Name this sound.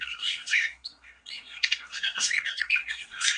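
birds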